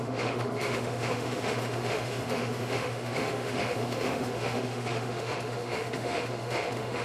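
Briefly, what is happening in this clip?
Antique Automatic Electric Washer Co. electric washing machine running.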